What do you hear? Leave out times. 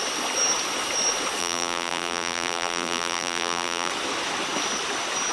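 Shallow rocky stream running steadily, an even rush of water.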